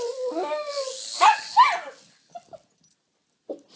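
Jack Russell terrier giving a long, wavering whine, then two sharp barks about one and a half seconds in, excited by a toy helicopter.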